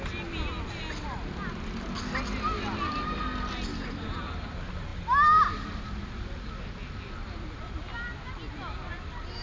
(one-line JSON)
{"title": "Tamsui Civil Sport Center, New Taipei City - In the Plaza", "date": "2017-05-03 18:20:00", "description": "In the Plaza, Traffic sound, Children", "latitude": "25.19", "longitude": "121.44", "altitude": "33", "timezone": "Asia/Taipei"}